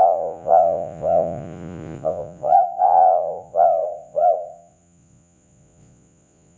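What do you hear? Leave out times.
Spotted dove (tekukur) cooing.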